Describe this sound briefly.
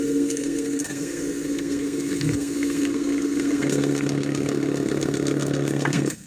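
Silver Reed EB50 pen plotter's two stepper motors whining as they drive the pen carriage and paper feed roll through line after line.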